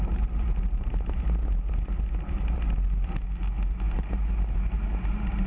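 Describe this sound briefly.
Loud, steady wind buffeting the camera microphone on a mountain bike descending fast on asphalt, with the hum of its hard-pumped all-terrain tyres on the road.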